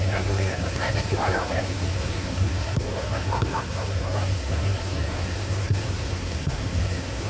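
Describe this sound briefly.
Volleyball being played: sharp slaps of hands and forearms on the ball at irregular intervals, a dozen or more, over faint voices and a steady low hum.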